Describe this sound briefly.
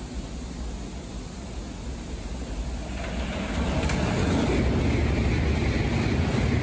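E7 series Shinkansen passing through the station at high speed in heavy snow.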